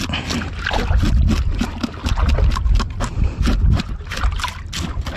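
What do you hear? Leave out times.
Kahawai sizzling and crackling as it grills: a dense, irregular run of small crackles and pops over a low rumble.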